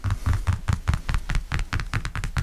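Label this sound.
tapping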